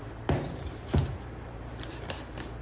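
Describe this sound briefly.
Hands handling packaging: two sharp knocks.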